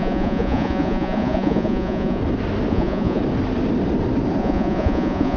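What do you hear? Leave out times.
Loud, steady noise of a C-130J Super Hercules in flight: its four turboprop engines running and air rushing past the open rear cargo ramp.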